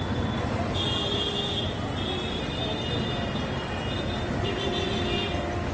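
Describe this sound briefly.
Mumbai suburban local electric train running between stations, heard from inside a coach: a steady rumble and rattle of the moving train, with high thin tones that come and go.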